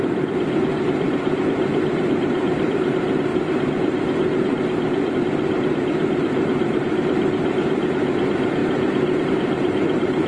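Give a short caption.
Diesel train engine idling steadily at the platform, a constant low hum with no change in speed.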